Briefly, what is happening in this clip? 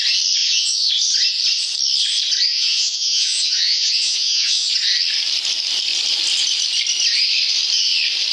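Recorded swiftlet calls: many birds twittering and chirping in a dense, continuous, high-pitched chatter. It is the kind of 'main sound' recording used as a lure in swiftlet houses.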